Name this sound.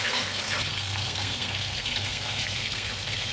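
water tap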